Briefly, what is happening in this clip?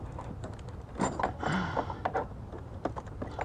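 Hands working among metal brake lines and their fittings in a car's engine bay: a string of small clicks and taps.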